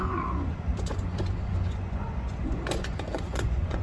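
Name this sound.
cat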